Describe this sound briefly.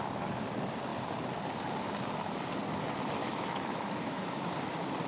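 Wind and rushing water on board a Volvo Open 70 racing yacht under sail, with wind buffeting the microphone.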